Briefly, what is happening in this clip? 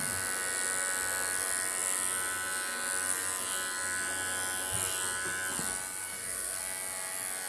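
Electric pet grooming clipper running with a steady buzz as it clips a schnauzer puppy's coat.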